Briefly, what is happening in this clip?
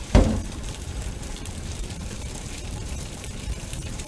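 Beaten egg sizzling in an oiled rectangular tamagoyaki pan over a gas flame, starting as the egg is poured in, with small clicks of chopsticks working the omelette.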